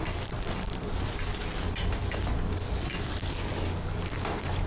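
Hands squeezing and mixing spiced mashed boiled potato in a stainless steel bowl: a soft, wet squishing with scattered light clicks.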